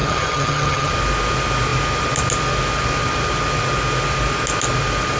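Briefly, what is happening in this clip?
Computer mouse button clicking.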